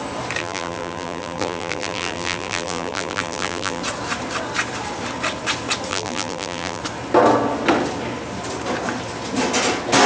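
Light clicks and knocks of kitchen work, about three a second, over a steady hum, with two louder rasping noises, one about six and a half seconds in and one near the end.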